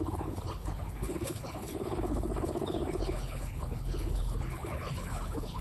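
A herd of guinea pigs eating carrot slices in straw: rapid chewing and small pattering, rustling noises. A low, fast-pulsing sound is strongest from about one and a half to three seconds in.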